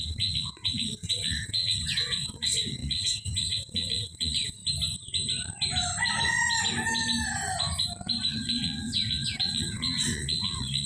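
A bird chirping over and over, short chirps about four a second, with a chicken or rooster calling briefly about six seconds in.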